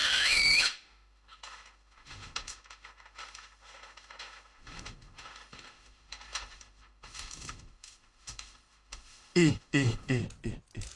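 A loud harsh blast that cuts off about half a second in, then faint crinkling, rustling and light tapping of paper and banknotes being unfolded and handled on a tabletop. A voice breaks in near the end.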